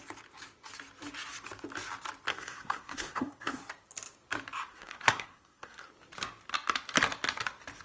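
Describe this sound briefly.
Cardboard packaging being handled and opened: irregular rustling and scraping of card, with light clicks as a strap is worked out of its metal buckle and the box is lifted and turned.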